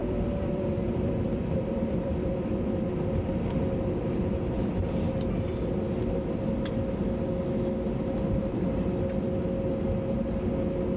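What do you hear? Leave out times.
Cabin noise of an Airbus A321-200 taxiing: the engines run steadily at idle with a constant hum and a steady whine, over a low rumble from the rolling wheels.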